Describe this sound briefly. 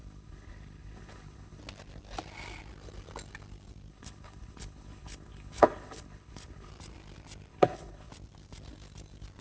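Manual blood-pressure cuff in use: a rubber hand bulb squeezed and the cuff rustling.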